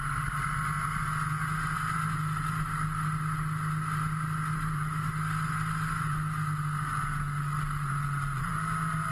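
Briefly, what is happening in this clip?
Motorcycle engine running at a steady cruising speed, with steady wind and road noise on a vehicle-mounted action camera.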